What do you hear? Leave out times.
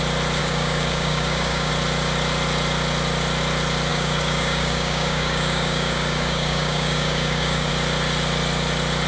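Stick-welding arc burning steadily from an inverter welder, a constant hiss and crackle, over a steady engine hum.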